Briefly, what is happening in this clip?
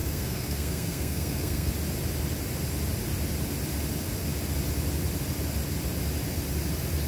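Steady low drone of a diesel passenger train standing at the platform with its engines idling, with no breaks or sudden sounds.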